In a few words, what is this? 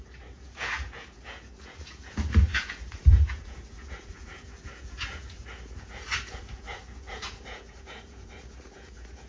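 dog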